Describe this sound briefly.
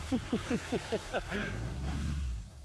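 A man laughs in a quick run of 'ha-ha-ha' over the low running of a Ford Transit Custom van's engine as the van is turned round.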